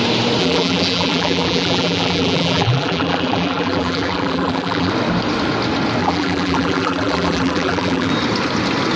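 20-litre water-jar washing machine running: the jar spins against rotating bristle brushes, giving a steady motor hum under an even hiss like running water.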